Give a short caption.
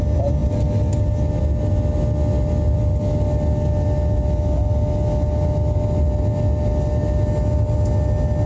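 Jet airliner's engines heard inside the passenger cabin: a loud, steady low roar with a constant whine over it.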